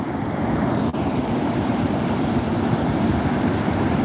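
Heavy ocean surf breaking on a beach: a steady, low rushing wash of waves.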